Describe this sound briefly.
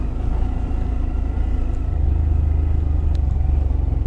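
Motorcycle engine pulling away.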